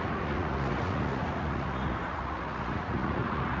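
Boeing 777 jet engines heard from the ground as the airliner flares to land, a steady rumbling jet noise mixed with wind buffeting the microphone.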